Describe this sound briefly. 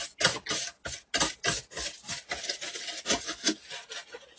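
A few short hisses of a foam sprayer.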